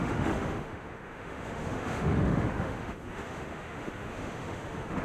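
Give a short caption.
Wind rushing over an action camera's microphone while a snowboard slides and carves down through chopped-up snow, the rush of wind and board hiss rising and falling in swells.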